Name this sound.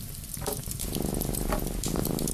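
cat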